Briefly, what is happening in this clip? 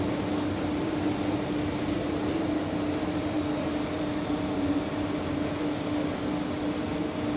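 Interior of an MTR M-Train (Metro-Cammell electric multiple unit) car running through a tunnel and pulling into a station: steady rolling noise with a steady hum.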